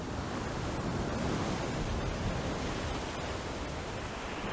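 Steady rushing noise like wind or surf, with no tone or rhythm in it, swelling slightly near the end.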